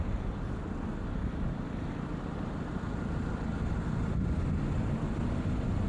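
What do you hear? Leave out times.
Town street traffic.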